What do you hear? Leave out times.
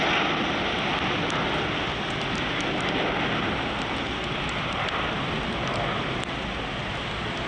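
Airbus A330-200 jet airliner's twin engines at take-off thrust as it lifts off and climbs away.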